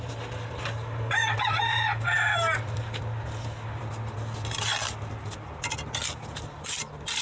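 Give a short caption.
Steel trowel clinking and scraping on bricks and wet mortar in short, irregular strokes as bricks are laid and the joints trimmed, over a low steady hum.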